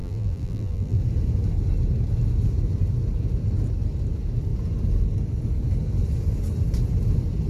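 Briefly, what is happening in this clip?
Steady low rumble of a vehicle driving on a gravel road, heard from inside the cabin: engine and tyre noise.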